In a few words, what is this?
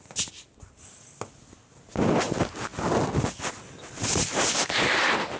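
rustling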